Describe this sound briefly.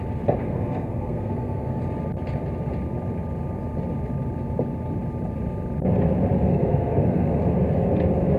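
Steady low rumble of room ambience from a crowded playing hall, recorded on old newsreel sound with a faint constant hum.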